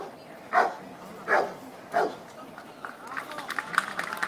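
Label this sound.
dog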